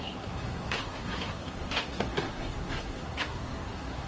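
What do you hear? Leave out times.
Outdoor ambience with a bird chirping.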